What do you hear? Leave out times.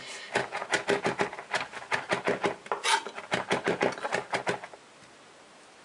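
Chef's knife rapid-chopping basil on a heavy polyethylene cutting board.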